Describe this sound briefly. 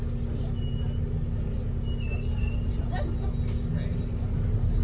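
Cabin noise inside a New Routemaster hybrid double-decker bus on the move: a steady drivetrain hum with a constant tone over a low rumble, and faint passenger voices.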